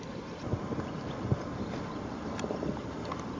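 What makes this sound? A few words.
ambience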